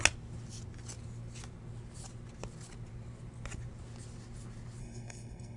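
A stack of 2015 Topps Valor football trading cards being flicked through by hand, the cards sliding and ticking against each other, with one sharp click just after the start, the loudest sound. A steady low hum runs underneath.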